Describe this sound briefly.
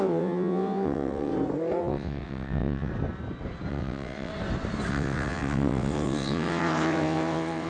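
Rally cars, among them a Renault Clio, a Ford Fiesta R5 and a Skoda Fabia R5, driven hard past one after another; engine notes climb and fall through gear changes and braking for corners.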